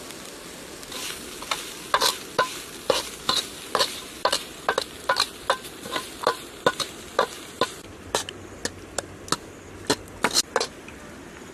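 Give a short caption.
Sharp knocks of a kitchen utensil during food preparation.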